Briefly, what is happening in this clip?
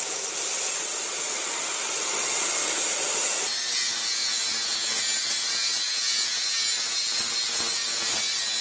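Steel knife blade being ground on a belt grinder, the abrasive belt rasping steadily against the steel over a motor whine.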